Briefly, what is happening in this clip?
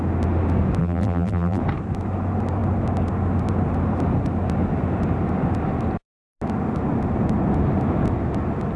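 Moving car heard from inside the cabin: a steady rumble of engine and road noise with a low drone.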